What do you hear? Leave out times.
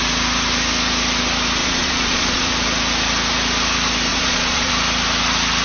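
Ryobi 2900 psi gas pressure washer's engine running steadily.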